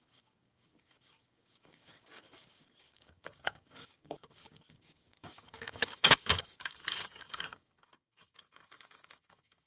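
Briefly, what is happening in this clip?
Wooden blocks and parallel bar clamps being handled on a workbench.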